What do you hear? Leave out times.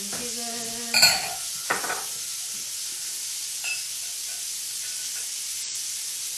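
Beyond Meat plant-based burger patties sizzling steadily in grapeseed oil in a hot frying pan. Several sharp clinks and knocks of utensils and seasoning containers against the pan and counter.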